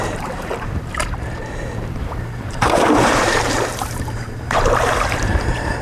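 A hooked muskie thrashing at the water's surface beside a boat, with two splashes about three seconds in and just before five seconds in, and a sharp click about a second in.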